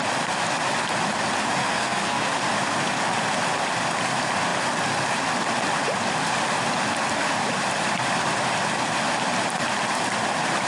Mousebank Rd, Lanark, UK - Water Ferrics Recording 001: Mouse Water Drizzle
3-channel recording with a stereo pair of DPA 4060s and an Aquarian Audio H2a hydrophone into a Sound Devices MixPre-3.